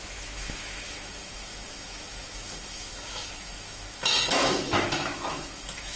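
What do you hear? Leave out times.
Steel cutlery clattering in a pull-out kitchen drawer as someone rummages through it for a fork.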